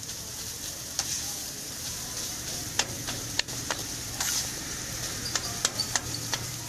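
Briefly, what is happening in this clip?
Flat metal spatula scraping and tapping on a hot iron tawa, with many sharp irregular clicks, as shredded boiled chicken is stir-fried in ghee. A light sizzle and a steady low hum sit underneath.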